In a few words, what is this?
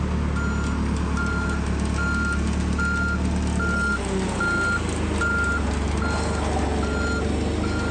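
forklift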